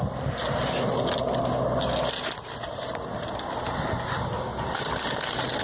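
Distant helicopter approaching, a low steady drone, under wind buffeting and crackling on the microphone that is loudest about four and a half seconds in.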